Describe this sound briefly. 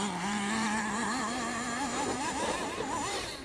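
Radio-controlled off-road truck's motor revving as it is driven, its pitch rising and falling over and over with the throttle.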